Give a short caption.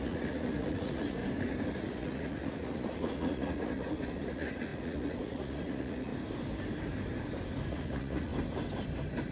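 Coal train hopper cars rolling past on the rails: a steady rumble with rapid wheel clatter over the rail joints.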